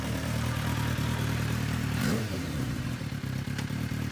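Kawasaki Ninja H2's supercharged inline-four idling steadily on its stock, non-full-system exhaust, not that loud. A little past halfway its pitch briefly rises and falls.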